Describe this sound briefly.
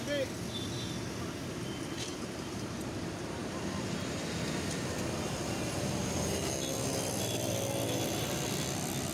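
Busy roadside street ambience: steady traffic noise with short vehicle horn toots now and then, and indistinct background voices.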